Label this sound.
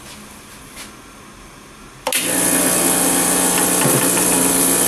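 espresso machine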